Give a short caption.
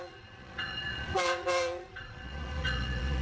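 Metrolink F125 diesel locomotive.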